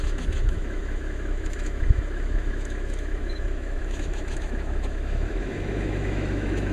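Vehicle engine idling with a steady low rumble, with a few faint clicks.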